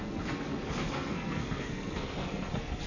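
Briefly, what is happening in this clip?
Railway carriage wheels running on the track, heard from the carriage window: a steady rumble with irregular clickety-clack of wheels over rail joints.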